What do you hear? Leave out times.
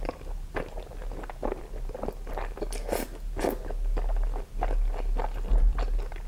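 Close-miked chewing and wet mouth sounds of eating tomato-sauced spaghetti with sausage slices and melted cheese.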